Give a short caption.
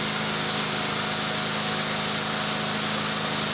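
Snapper walk-behind rear-bag mower's engine running steadily.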